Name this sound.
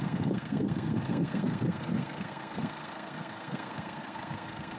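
engine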